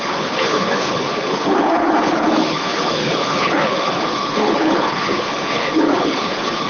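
Steady hissing background noise of a shop, with a faint steady tone. A short stretch of indistinct voices comes about one and a half to two and a half seconds in, and brief sounds follow later.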